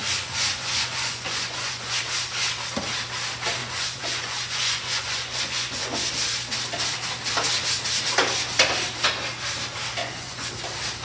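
A long-board sander rubbing back and forth over a steel fender in quick, even strokes, roughly three a second. It is the finishing pass after hammer-and-dolly straightening, sanding the worked metal to reveal its high and low spots and the body line.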